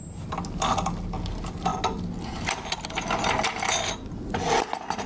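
Irregular clicks, scrapes and rattles of steel being handled: cut pieces of heavy-wall steel pipe and the cold saw's metal vise knocking and sliding against each other.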